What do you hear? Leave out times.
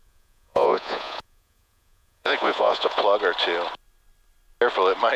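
Voices through an aircraft headset audio feed, in short phrases that cut off abruptly to silence between them.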